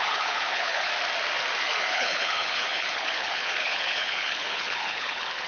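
Large audience applauding, with laughter and scattered voices through it, tapering off slightly near the end.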